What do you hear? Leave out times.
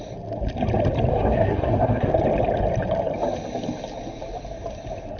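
Scuba diver breathing through a regulator underwater.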